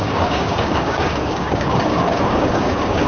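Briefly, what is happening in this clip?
Deutz OMZ 117 narrow-gauge diesel locomotive running steadily as it hauls skip wagons along the track, heard from the cab.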